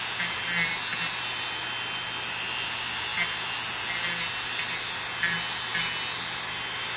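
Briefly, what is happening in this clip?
Handheld electric rotary tool running steadily with a small grinding bit, grinding down thick, fungus-damaged toenails, with a scratchy grinding that comes and goes as the bit is pressed to the nail.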